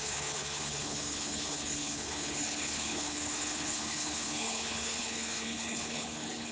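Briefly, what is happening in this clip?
Small lawn mower engine running steadily with its blade cutting grass, on a remote-controlled tracked mower.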